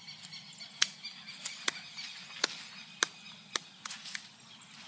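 About seven short, sharp clicks at uneven intervals over a faint, steady outdoor background.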